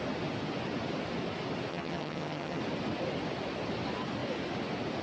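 Steady rushing of a fast-flowing river running in rapids over rocks.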